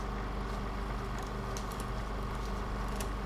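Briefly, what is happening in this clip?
Steady low hum over a constant hiss, with a few sharp clicks scattered through it.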